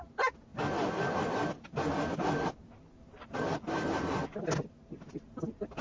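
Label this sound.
sewing machine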